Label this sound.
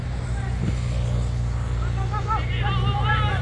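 shouting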